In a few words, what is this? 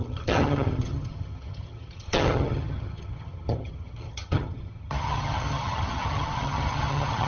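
diesel engine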